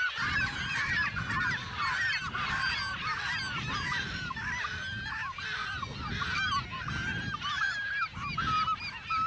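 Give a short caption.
Dense chorus of a nesting waterbird colony, with many birds calling over one another at once in a continuous tangle of short, squawking calls. A low, uneven rumble runs underneath.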